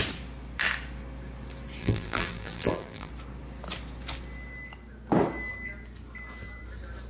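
Plastic lid taken off a cardboard oats canister, then a plastic measuring cup scooping rolled oats: a string of sharp plastic clicks and knocks, the loudest about five seconds in.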